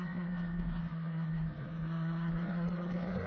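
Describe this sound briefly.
Motorcycle engine running under way, its pitch rising and falling with the throttle.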